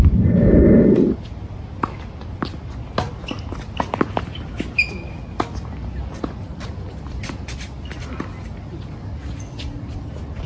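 Tennis ball struck by rackets and bouncing on a hard court during a doubles rally: sharp pops come every second or so, with a brief squeak about five seconds in.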